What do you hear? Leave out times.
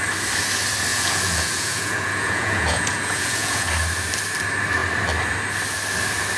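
Bosch Relaxx'x ProSilence 66 bagless vacuum cleaner running with a steady hissing rush of air.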